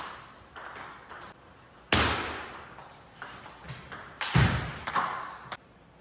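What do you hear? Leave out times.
Table tennis rally: the ball clicking off bats and table in quick exchanges, with three much louder sudden hits that echo in a large hall.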